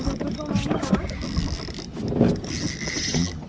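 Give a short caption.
Spinning reel's drag giving line in short spells as a hooked fish keeps pulling, with a few sharp knocks of handling in the boat.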